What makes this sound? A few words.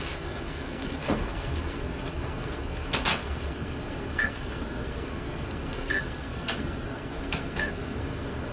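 phone handling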